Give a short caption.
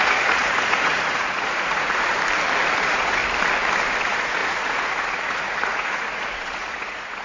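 Concert audience applauding: a few first claps.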